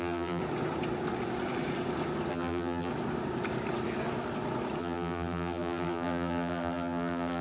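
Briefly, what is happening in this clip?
Marine diesel engine running with a steady hum, mixed with the wash of water.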